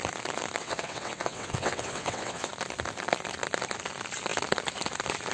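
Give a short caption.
Steady rain falling on the water and grass of a flooded field, a dense, even patter of many small drops.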